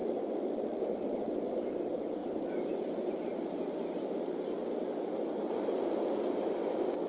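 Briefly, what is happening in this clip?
Steady, even rushing noise from the nest-cam microphone, with no calls from the eaglets.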